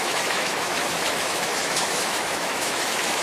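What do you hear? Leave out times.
Steady rain: an even hiss with a scattered patter of drops.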